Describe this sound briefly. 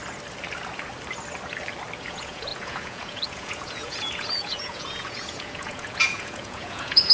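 Several birds chirping and whistling over the steady trickle of water running down a stone fountain.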